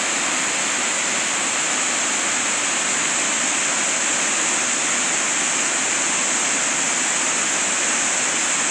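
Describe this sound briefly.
Steady rush of water from a tall cascading waterfall plunging over rock ledges.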